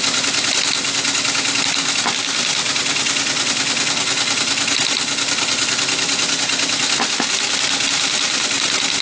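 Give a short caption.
Teletype Model 33 ASR printing continuously: a steady motor hum under the rapid clatter of its typing mechanism, with occasional sharper knocks as lines end.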